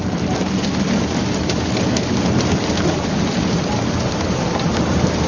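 Herring and seawater gushing from a fish pump onto a mesh dewatering screen: a steady rushing splash with many small pattering hits.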